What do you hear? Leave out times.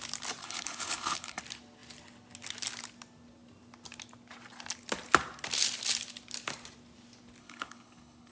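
Plastic bubble mailer crinkling and rustling as it is cut open with scissors and a plastic-wrapped tablet case is pulled out, with a few sharp snips.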